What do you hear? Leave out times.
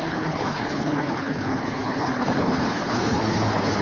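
Street traffic on a wet road.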